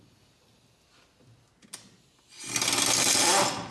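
Pneumatic impact wrench hammering on a flywheel puller's centre bolt to pull the flywheel off a snowmobile engine's crankshaft. It runs in a burst of a little over a second starting past halfway, then gives a second short burst near the end that winds down in pitch.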